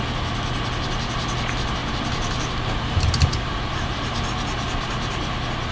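Steady low hum and hiss of the room, with a brief cluster of clicks and a soft thump at the computer a little over two and a half seconds in.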